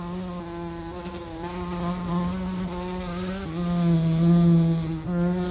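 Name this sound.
insect buzzing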